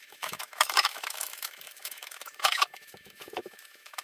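Rustling and scraping of cables and a plug being handled behind a desk, with scattered light clicks and knocks, and louder scrapes about a second in and just before three seconds.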